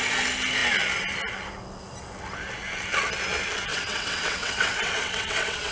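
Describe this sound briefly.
RC model Caterpillar 966E wheel loader's electric motors whining.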